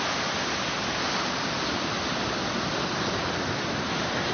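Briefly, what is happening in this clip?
Surf breaking on a sandy beach, a steady rushing wash of waves.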